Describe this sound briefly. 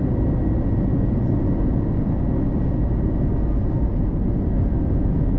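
Airbus A321-211's CFM56 turbofan engines spooling up to takeoff thrust, heard inside the cabin.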